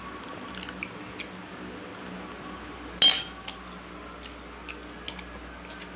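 Metal knife and fork clicking and scraping against a plate while cutting fried beef meatballs, with light ticks throughout and one louder clatter a little over two and a half seconds in.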